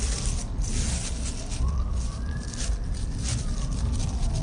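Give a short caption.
Thin plastic bag crinkling and rustling in short crackles while figs are cut on it with a folding knife, over a steady low rumble.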